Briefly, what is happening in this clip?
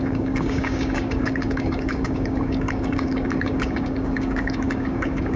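Cat lapping water from a small stainless steel cup: a fast, continuous run of faint wet clicks and slurps, over a steady low hum.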